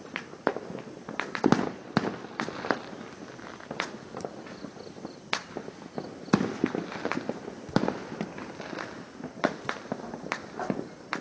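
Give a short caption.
Many fireworks and firecrackers going off at once.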